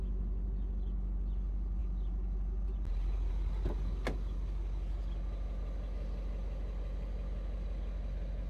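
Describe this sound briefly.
BMW E39 M5's 4.9-litre V8 idling steadily after a cold start, with a deep even drone.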